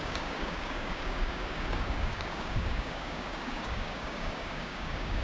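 Steady rushing of a rocky woodland stream, flowing water with no let-up.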